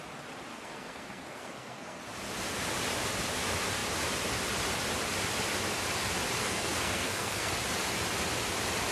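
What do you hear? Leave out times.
Steady rush of falling water from the Dolgoch Falls waterfall on the Nant Dol-gôch stream.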